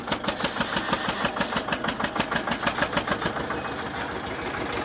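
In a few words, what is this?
tractor engine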